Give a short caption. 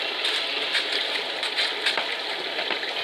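A steady hiss of background noise with a handful of short, irregular clicks and taps, which fit a Himalayan tahr's hooves stepping on concrete and dry leaves.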